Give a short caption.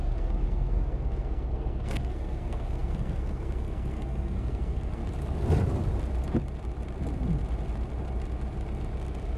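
Heavy rain beating on a car's roof and windscreen, heard from inside the cabin, over a steady low rumble, with a few sharp knocks.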